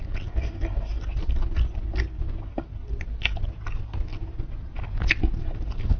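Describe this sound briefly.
Close-miked chewing of a mouthful of rice and grilled fish, with many sharp mouth clicks. Fingers pick up more of the food between bites.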